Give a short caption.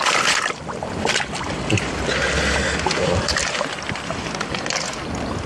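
Hands working in shallow muddy water: a handful of sharp splashes and slaps.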